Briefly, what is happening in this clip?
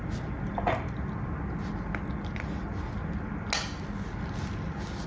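Hot falooda-noodle batter being squeezed from a piping bag into a bowl of chilled water: soft wet squishing and dripping.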